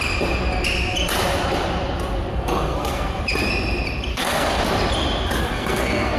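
Badminton rackets striking a shuttlecock during rallies: several sharp hits a second or two apart, the loudest about four and a half seconds in, echoing around the hall. Short squeaks of court shoes on the mat come between the hits.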